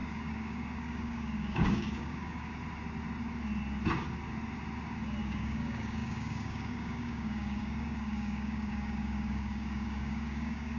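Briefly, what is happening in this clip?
JCB 205 tracked excavator's diesel engine running steadily under load as the machine climbs onto a flatbed trailer.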